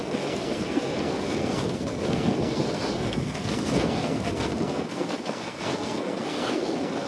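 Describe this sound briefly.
Snowblades sliding and scraping over packed snow on a downhill run, with wind rushing over the microphone: a steady, loud rushing hiss with uneven scrapes through it.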